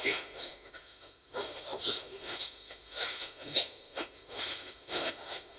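Ghost box app on a tablet, played through a small amplified speaker, putting out choppy, rapidly switching fragments of voice-like sound and noise. The investigator takes these fragments for spirits answering him.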